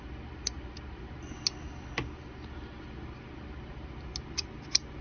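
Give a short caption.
A handful of short, sharp clicks from a Buck Spitfire folding knife being handled during reassembly.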